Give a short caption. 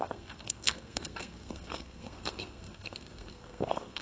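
A person chewing and biting into sushi rolls topped with chuka seaweed salad: many small wet clicks and light crunches.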